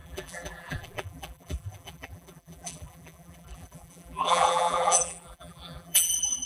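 A person's breathy exhale partway through, then ringing chime tones near the end: a high chime, then a lower one about a second later.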